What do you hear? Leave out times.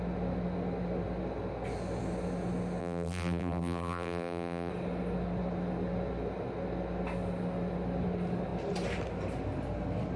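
Metro-North M7 railcar vacuum toilet flushing.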